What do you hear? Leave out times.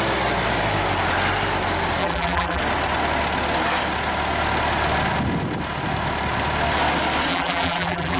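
A 1965 Massey Ferguson 165 tractor engine running.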